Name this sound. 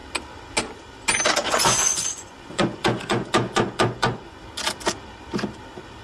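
hammer and chisel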